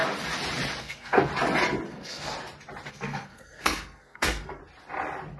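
Clatter and rustle of gear being handled, with two sharp knocks a little over half a second apart about four seconds in; no gunfire.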